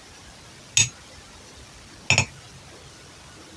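Two light knocks of glassware in a kitchen: one sharp click about a second in, then a quick double knock just over a second later.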